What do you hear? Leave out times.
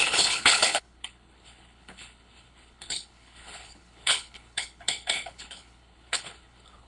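Steel frame and clamp brackets of a 36-inch Alaskan chainsaw mill clinking and clattering as they are fitted and clamped onto a chainsaw bar: irregular metal knocks and rattles, in clusters with short pauses between.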